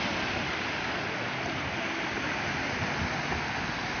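Small sea waves washing and breaking in the shallows: a steady rush of water.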